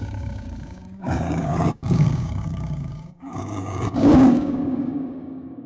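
Bengal tiger roaring: a run of deep, loud roars with short breaks between them. The last is the loudest, about four seconds in, and it fades away into a low hum.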